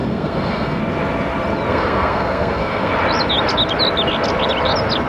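Twin jet engines of a Boeing 757-200 freighter on landing approach, a steady rushing noise with a faint whine that grows a little louder in the second half. A small bird chirps several times over it in the second half.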